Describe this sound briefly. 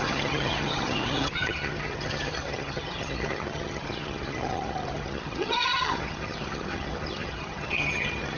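Outdoor farmyard ambience.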